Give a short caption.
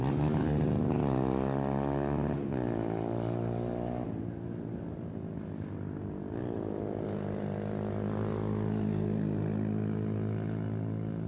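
Motorcycle engines running hard in a street race, revving up and dropping back again and again, their pitch climbing and falling.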